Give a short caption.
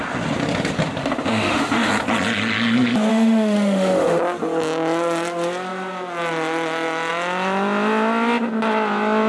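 Rally car engines revving hard at full throttle as cars race past one after another, the pitch climbing and dropping again and again through gear changes and lifts.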